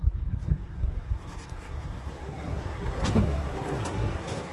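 Ford Raptor pickup truck's engine running at low speed with tyre noise as it pushes a small electric car along the road, getting loudest as they pass about three seconds in.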